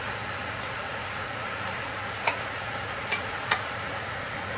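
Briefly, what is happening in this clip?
Fried chicken pieces sizzling in a thick spicy sauce in a pan while a wooden spatula stirs and tosses them to coat, with about ten scattered sharp taps of the spatula against the pan. A steady low hum runs underneath.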